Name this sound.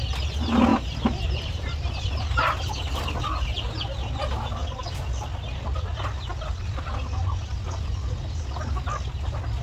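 jigsaw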